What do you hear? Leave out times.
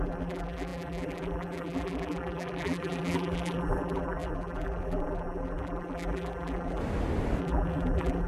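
Mediterranean surf breaking against a rocky shore.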